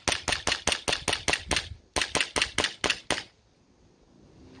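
G&G GTP9 gas blowback airsoft pistol fired rapidly, about five shots a second: a string of about ten sharp shots, a brief pause, then about seven more, stopping about three and a half seconds in.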